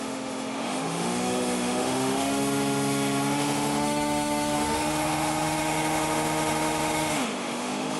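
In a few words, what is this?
model aircraft engine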